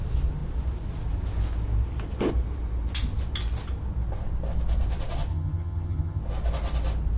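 Paintbrush strokes on a stretched canvas: short scratchy brushing sounds in several bursts, with a brief squeak about two seconds in, over a steady low hum.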